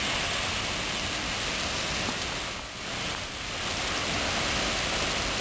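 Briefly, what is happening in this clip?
Heavy rain pouring down steadily in a bad storm, a constant, even rushing hiss.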